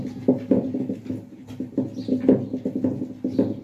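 Stone roller worked by hand over a granite grinding slab (ammikkal), grinding wet chutney paste, with stone knocking and scraping on stone about four times a second.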